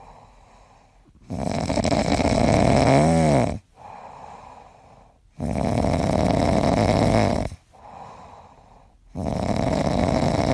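A sleeping yellow Labrador snoring: three long snores of about two seconds each, with quieter breaths between them. The first snore ends in a short whistling tone that rises and falls.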